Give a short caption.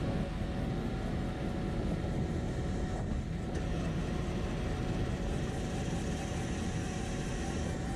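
Cat AP655F asphalt paver working while it lays asphalt: the diesel engine and paving machinery running steadily at work load, with a faint steady whine over the noise.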